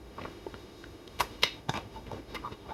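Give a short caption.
Close-miked eating of the last of a pista kulfi ice cream bar on a stick: biting and chewing, heard as scattered sharp mouth clicks at an irregular pace, a few of them louder.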